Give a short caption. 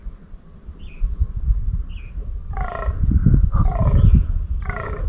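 Fallow deer buck croaking.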